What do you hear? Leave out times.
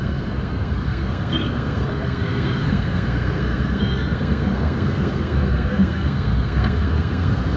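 Meeting-room ambience.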